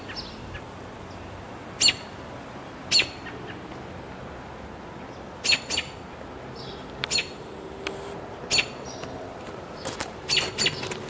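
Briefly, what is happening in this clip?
American robin calling.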